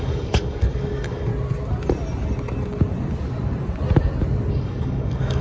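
Phone-handling noise: three sharp knocks spread over about four seconds as the phone is moved and set in place. Under them runs a steady low hum of supermarket background.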